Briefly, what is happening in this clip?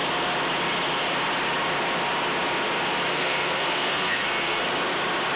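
Old Meadows circular sawmill running: the big blade spins with a steady mechanical drone.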